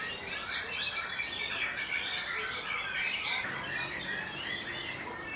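White-rumped shama singing a fast, unbroken run of short, varied notes that sweep up and down in pitch.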